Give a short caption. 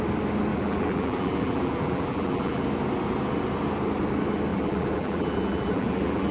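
Volvo excavator's diesel engine and hydraulics running steadily at constant speed, heard from inside the operator's cab.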